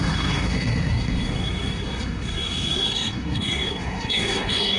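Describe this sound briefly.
Motor vehicles passing on a road, their engine noise swelling and fading several times.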